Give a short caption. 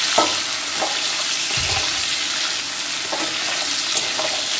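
Sliced onions sizzling in hot oil in a steel kadhai just after going in, stirred with a metal spatula that scrapes and taps against the pan now and then.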